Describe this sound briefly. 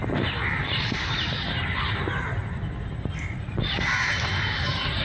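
Spirit box scanning radio static.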